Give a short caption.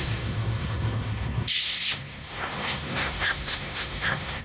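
Scratches being sanded out of a plastic motorcycle fairing panel with water: stretches of wet, rasping hiss over a steady low hum.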